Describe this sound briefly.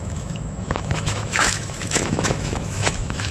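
Short scuffs and clicks of someone moving and handling things close to the microphone.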